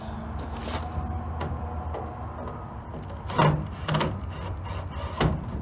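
Window glass and metal door frame of a 1971 Ford F250 knocking and rubbing as the replacement window is worked into its tracks inside the door: a faint click about half a second in, then three sharp clunks in the second half.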